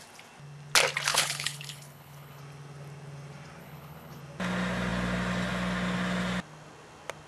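Water splashing as a small pumpkin drops into a plastic bowl of water: a sharp splash at the start and a second, longer splash about a second in. Later a steady hiss with a low hum lasts about two seconds and cuts off suddenly.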